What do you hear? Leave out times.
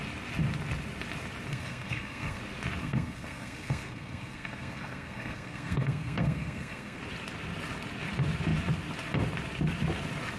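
Corn, diced bell peppers and onions sizzling steadily in butter and bacon fat in an enamelled cast-iron skillet. A silicone spatula scrapes and taps against the pan now and then as the vegetables are stirred.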